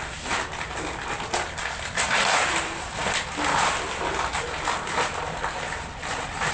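Plastic courier mailer bag being handled and opened by hand: irregular crinkling and rustling, loudest about two and a half seconds in.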